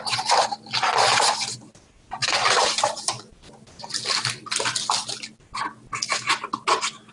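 Rustling of a picture book's glossy cover and paper pages as it is opened and its pages are turned, in a string of short irregular bursts, over a faint steady low hum.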